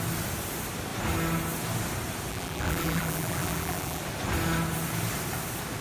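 Automatic pouch packing machine with a multihead weigher running. Its working cycle repeats about every 1.7 seconds, each cycle a short hum and a rise in level over a steady mechanical noise with a hiss.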